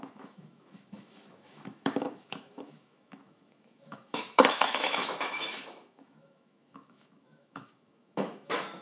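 A plastic toy slingshot and small wooden blocks being handled on a wooden tabletop: scattered knocks and clicks, with a longer, loud clatter of pieces about halfway through.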